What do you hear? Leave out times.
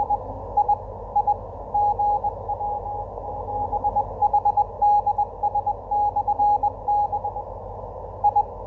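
Ham radio beacon received in CW mode on a Kenwood TS-2000 transceiver: a single steady-pitched tone keyed on and off as Morse code, over a continuous hiss of band noise.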